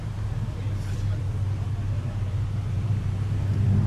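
A car engine running steadily at idle, a low hum that grows slightly louder toward the end.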